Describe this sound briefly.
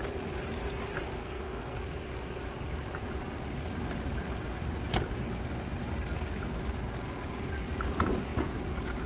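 Robot vacuum running, heard from a camera riding on it: a steady motor and brush hum.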